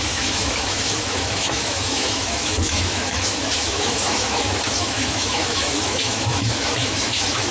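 Scattered light plastic clicks and taps as a keypad phone's housing is handled and its front frame pried off the body, with a louder knock about three seconds in and a quick run of clicks near the end.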